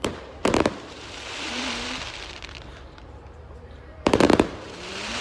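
Aerial firework shells bursting: a single bang, then a quick cluster of bangs about half a second in, followed by a swelling, fading crackling hiss as the glittering stars burn out. A second rapid cluster of bangs comes past three and a half seconds in, again followed by the swelling hiss.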